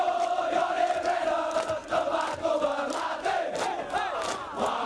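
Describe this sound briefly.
A large group of soldiers chanting and shouting a battalion yell in unison, loud voices rising and falling in a sung cadence with brief breaks.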